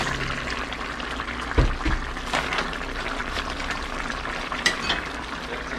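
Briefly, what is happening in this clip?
Liquid poured from a bowl into a pan of crabs and bok choy on the stove, a steady splashing hiss.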